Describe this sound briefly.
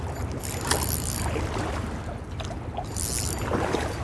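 Water splashing and sloshing as a hooked king salmon thrashes and is dragged through shallow river water onto a muddy bank, in short irregular bursts over a steady low hum.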